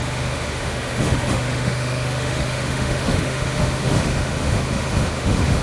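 Honda XL750 Transalp's parallel-twin engine running steadily while the motorcycle cruises at a low, even road speed.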